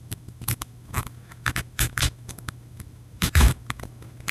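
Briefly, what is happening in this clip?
Small plastic foil toy packet being crinkled and torn open.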